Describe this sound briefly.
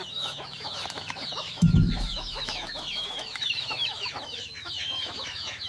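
Chickens clucking and peeping steadily, a dense chatter of high chirps.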